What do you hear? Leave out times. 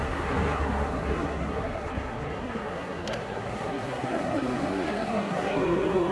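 Low-floor electric tram pulling into a stop and passing close by, wheels running on the rails.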